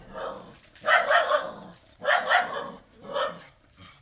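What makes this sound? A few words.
dog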